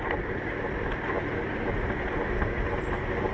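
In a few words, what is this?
wind noise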